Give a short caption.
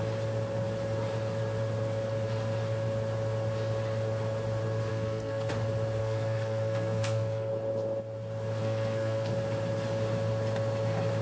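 Steady machine hum with a constant mid-pitched tone, with a few light clicks of metal transmission valve-body parts being handled on a steel bench.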